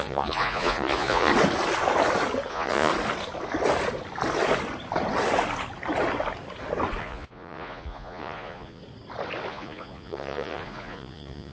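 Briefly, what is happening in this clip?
Wading through shallow river water: a swish and splash of water with each stride, repeated at a steady walking rhythm.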